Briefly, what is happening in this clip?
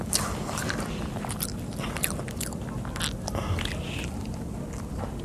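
A boy eating soft rice-flour pitha by hand: chewing with many small wet smacks and clicks of the mouth, over a steady low hum.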